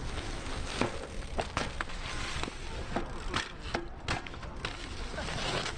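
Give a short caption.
Mountain bike tyres rolling and crunching over the gritty surface of a pump track, with scattered clicks and knocks from the bike as it goes over the humps.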